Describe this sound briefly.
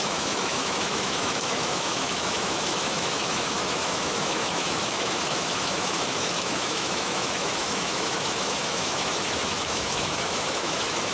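Steady hiss of rain and fast-flowing muddy floodwater.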